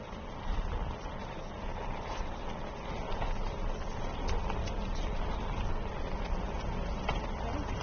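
Wind buffeting the microphone of a camera carried on a moving bicycle: a steady rumbling rush with road and tyre noise and a few light clicks.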